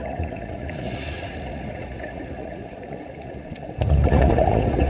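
Muffled underwater noise heard through a GoPro's waterproof housing: a steady low rush, then about four seconds in a sudden, louder gurgling burst of scuba regulator exhaust bubbles.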